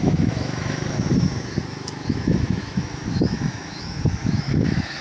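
Wind buffeting the microphone in low, uneven gusts, with a few faint, short, high chirps now and then.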